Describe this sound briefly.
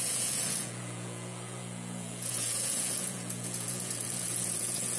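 Mitsubishi industrial sewing machine.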